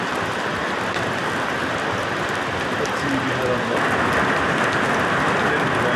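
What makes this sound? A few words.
rain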